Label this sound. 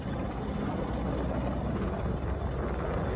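helicopter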